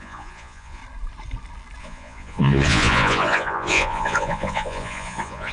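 Scuba diver breathing underwater: a loud rush of exhaled bubbles from the regulator starts about two and a half seconds in and tapers off over a second or two, over quieter underwater crackle.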